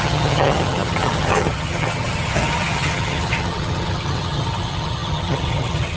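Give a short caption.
Heavy diesel engine of earthmoving machinery running steadily.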